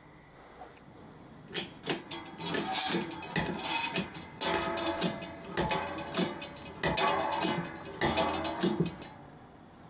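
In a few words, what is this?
welder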